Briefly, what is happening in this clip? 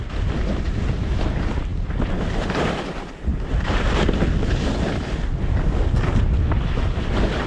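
Wind rushing over the camera microphone and skis hissing through fresh powder snow during a steady descent. The rush eases briefly a few times between turns.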